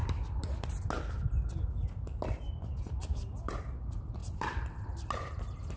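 A pickleball rally: paddles striking the hollow plastic ball back and forth, about seven sharp pocks roughly a second apart.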